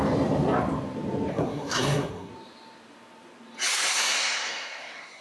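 Seibu 2000 series train's sliding doors closing: a rumbling slide ending in a sharp thump about one and a half seconds in. About three and a half seconds in comes a sudden loud hiss of compressed air that fades away over a couple of seconds.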